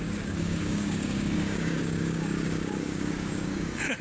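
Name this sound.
bus engine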